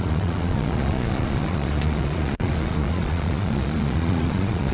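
Steady motor-vehicle engine and road noise, broken by a split-second dropout about two and a half seconds in.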